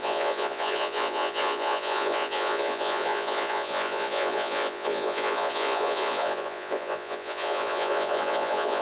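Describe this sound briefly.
Diamond sharpening plate on a fixed-angle guided knife sharpener scraping back and forth along the edge of a clamped steel kitchen knife.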